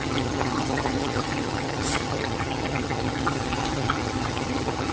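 Thick Nigerian tomato stew simmering in a pot, with small bubbles popping in quick scattered ticks over a steady low bubbling.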